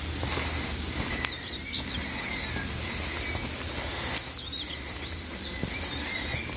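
Footsteps on a dirt and fine-gravel path, with a steady low rumble on the microphone. A small bird sings a few quick chirping phrases a little after halfway.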